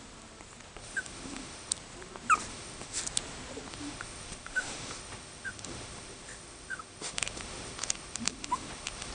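Three-week-old Yorkshire Terrier puppies whimpering: brief high squeaks, some falling in pitch, every second or so, among scattered soft clicks.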